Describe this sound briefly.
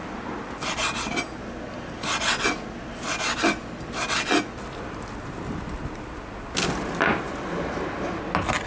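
Salad vegetables being prepared by hand in the kitchen.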